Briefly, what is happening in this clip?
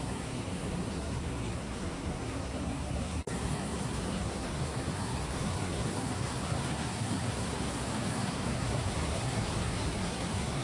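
Large waterfall in flood: a broad sheet of muddy water pouring over stepped rock ledges into churning pools, giving a loud, steady rushing noise.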